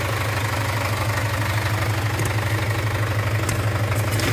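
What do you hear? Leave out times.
Mitsubishi Canter fire truck engine idling steadily.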